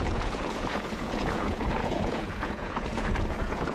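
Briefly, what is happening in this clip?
Mountain bike riding over rough trail: a steady clatter of tyres, frame and chain over roots and stones, with wind rumbling on the microphone.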